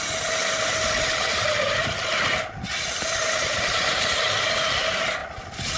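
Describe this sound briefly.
Turning tool cutting into a spinning wood blank on a lathe: a continuous rough cutting noise over a steady hum. It breaks off briefly more than a dozen times, at irregular intervals.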